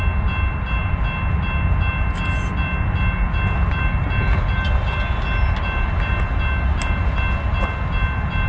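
Norfolk Southern freight train approaching out of sight: a steady low rumble with a high, steady ringing tone that starts just after the beginning and cuts off near the end.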